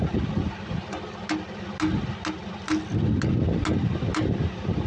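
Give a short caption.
Sharp metal-on-metal taps, coming irregularly and often in quick clusters, as a drift is tapped around the rim of a Cummins KTA50 front oil seal to seat it in the front cover. A steady low rumble runs underneath.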